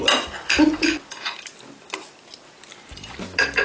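Metal forks and spoons clinking and scraping on ceramic dinner plates as several people eat, in scattered irregular clicks.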